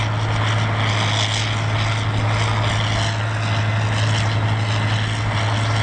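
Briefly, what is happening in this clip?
John Deere 4320 tractor's turbocharged six-cylinder diesel running steadily under load with an even, deep drone, pulling a Knight 8018 Pro-Twin manure spreader as it side-discharges manure.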